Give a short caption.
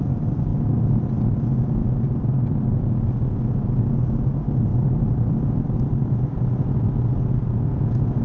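Steady road and engine rumble inside a moving car's cabin at highway speed.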